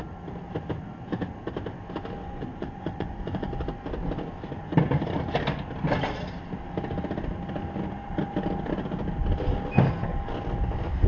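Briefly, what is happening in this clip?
Alpine coaster sled rolling down its steel tube rails: a continuous low rumble and rattle with a steady whine, and a few sharp knocks.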